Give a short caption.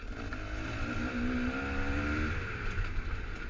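Enduro dirt bike engine running on forest singletrack.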